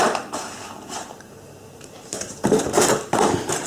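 Cardboard and packaging rustling and scraping as a hand rummages through a shipping box of small cardboard firework packs: a short scrape right at the start, then a cluster of louder scrapes and crinkles in the second half.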